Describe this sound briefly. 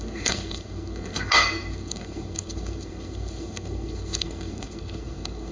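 A small hard-plastic clay container being handled and opened.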